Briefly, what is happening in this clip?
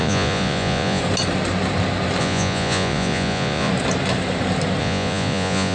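Light clinks of a fork and ceramic spoon against a ceramic bowl while eating noodles, over a steady low hum.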